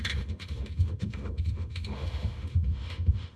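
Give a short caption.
Scattered clicks, knocks and rustles of hands at work under a sink: a braided water supply hose's brass nut is being threaded back onto a shut-off valve while a corrugated plastic drain hose is pushed aside.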